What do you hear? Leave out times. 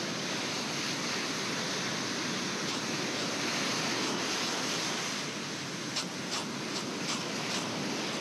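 Ocean surf breaking and washing up a sandy beach, a steady roar that slowly swells and eases, with wind buffeting the microphone.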